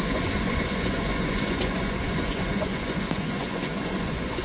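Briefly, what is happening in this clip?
Steam and boiling coolant hissing out of an overheated truck radiator whose pressure cap has just blown off, the hiss slowly dying down, with a few faint ticks.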